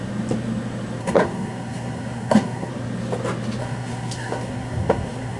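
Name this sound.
kitten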